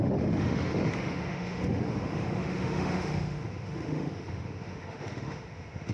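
A motor vehicle engine running with a steady low hum, loudest at the start and fading gradually.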